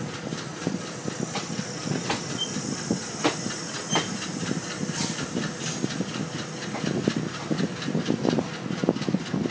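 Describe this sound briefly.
Indian Railways passenger coaches rolling out of a station, the wheels clattering over rail joints with steady running noise that grows louder as the train picks up speed.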